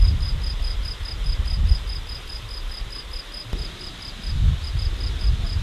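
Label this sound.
insect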